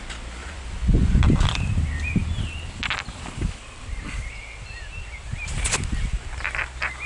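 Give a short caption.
Small jasper rocks handled in the hand and set against larger stones.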